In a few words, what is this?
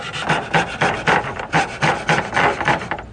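coping saw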